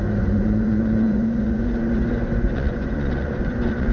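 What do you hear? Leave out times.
BMW E36 328i's inline-six cruising at a steady, moderate engine speed, with tyre and wind noise, heard from outside the car beside the driver's window. The engine note holds nearly level, shifting slightly a couple of times.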